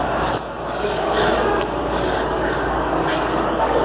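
Steady background noise of an aquarium viewing area, with a faint murmur of distant voices; it dips briefly about half a second in.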